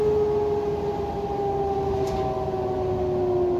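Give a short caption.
Inside a Heuliez GX127 city bus at speed: a steady engine and road rumble.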